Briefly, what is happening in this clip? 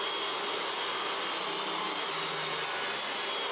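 Table saw running as a chestnut board is pushed through the blade on a crosscut sled: a steady sawing noise with a faint wavering whine over a low motor hum.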